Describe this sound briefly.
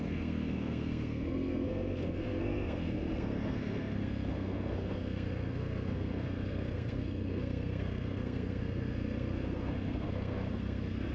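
Honda CRF300L's single-cylinder four-stroke engine running under way on a dirt track, its revs rising and falling again and again.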